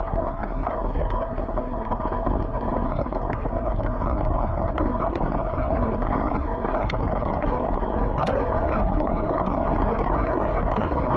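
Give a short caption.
Scott Genius full-suspension mountain bike descending a loose gravel track: a continuous rumble and rattle of tyres and frame over stones, with frequent sharp clacks from impacts, growing a little louder as speed builds.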